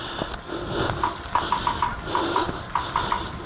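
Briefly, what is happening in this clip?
Footsteps and gear rustle of a player moving over dry, stony ground.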